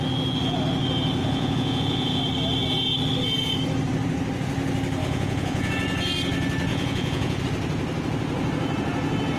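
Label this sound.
traffic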